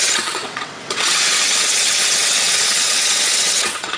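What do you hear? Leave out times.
Makita RW01 12V cordless ratchet spinning nuts down onto bolts, one after another.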